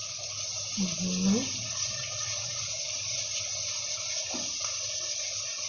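Potato chunks, carrot and onion frying in oil in a steel stockpot, a steady sizzle.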